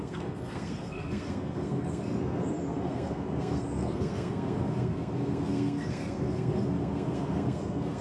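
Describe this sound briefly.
MRT train running, heard from inside the carriage: a steady rumble with wheel-on-rail clatter.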